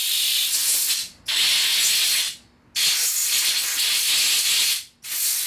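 Compressed-air blow gun on a shop air hose, hissing in four blasts with short breaks between them, the longest about two seconds. It is blowing cleaning solvent and debris out of the passages of a Briggs & Stratton carburetor primer plate.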